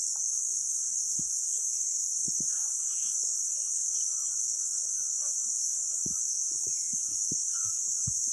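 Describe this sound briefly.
A steady, high-pitched chorus of insects drones throughout, with scattered sharp crackles and snaps from dry leaf litter and twigs and a few short bird chirps.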